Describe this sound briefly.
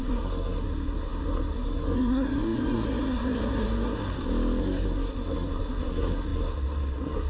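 KTM 500 EXC's single-cylinder four-stroke engine under load, climbing through deep sand, its revs rising and falling again and again with the throttle.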